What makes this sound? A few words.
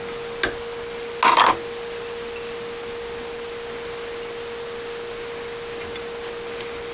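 hum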